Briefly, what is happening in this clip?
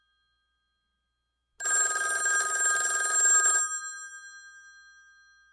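Old telephone bell ringing.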